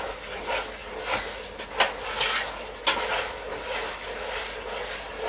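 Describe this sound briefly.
Metal spoon stirring chicken pieces in a steel pot of hot oil and gravy: irregular scrapes and clinks of spoon against the pot, over a steady sizzle.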